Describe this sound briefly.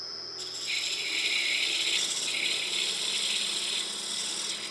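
Wood lathe spinning a small wooden handle while a hand-held turning tool cuts it: a hissing scrape of the tool shaving the wood, in two long passes with a brief touch before them, over the steady sound of the running lathe.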